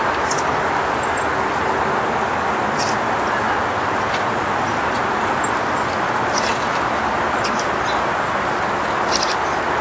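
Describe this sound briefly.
A steady background rumble runs throughout. Small birds at a seed feeder give short, high chips now and then over it.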